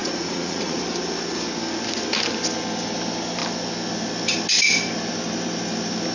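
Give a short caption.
Steady mechanical hum of a running appliance, with a few sharp clicks.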